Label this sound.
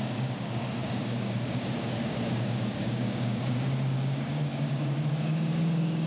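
pulling tractor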